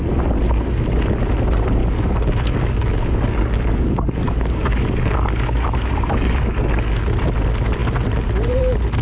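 Steady loud rumble and hiss of wind buffeting the microphone, with a brief faint whistle-like tone near the end.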